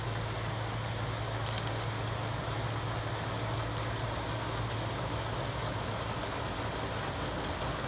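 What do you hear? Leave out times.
Diesel engines of a sugarcane harvester and the tractor hauling its cane wagon, running steadily under load while cutting and loading cane: a steady low hum under a hiss.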